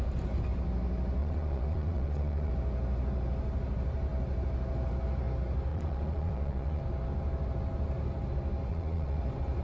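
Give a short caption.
Scania N230UD double-decker bus being driven hard: its five-cylinder diesel engine and ZF automatic gearbox pulling with a deep steady rumble inside the bus.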